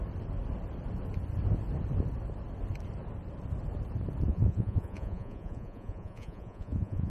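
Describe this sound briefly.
Wind buffeting a shoulder-mounted camera's microphone while cycling: a low rumble that swells and dips with the riding, over the lighter hiss of bicycle tyres rolling on wet asphalt.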